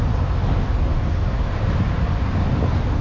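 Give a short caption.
Steady low rumble of a car driving, engine and tyre noise together.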